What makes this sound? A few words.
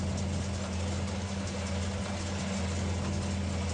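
tractor engine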